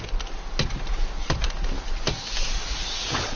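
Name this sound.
ladder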